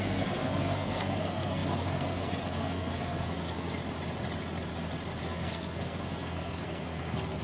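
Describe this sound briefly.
Tractor diesel engine running steadily under load, driving a Farmpower super seeder whose rotor churns soil and crop stubble: a constant low drone over a dense clatter.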